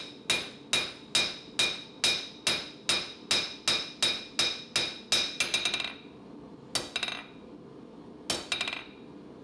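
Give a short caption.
Hammer blows on hot stainless steel on an anvil, each blow ringing.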